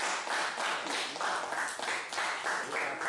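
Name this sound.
clapping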